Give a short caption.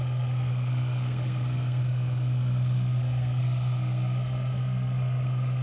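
8070 combine harvester's diesel engine running while it cuts rice, with a steady low drone.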